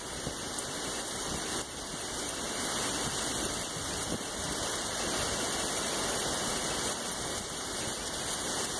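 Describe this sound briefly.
Heavy rain pouring during a severe storm: a steady, dense hiss that swells and dips slightly.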